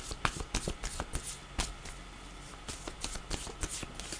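A deck of oracle cards being shuffled by hand: quick crisp clicks of card on card, thick in the first couple of seconds and thinning out after.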